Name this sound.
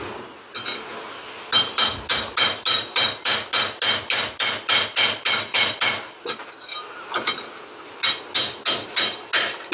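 hammer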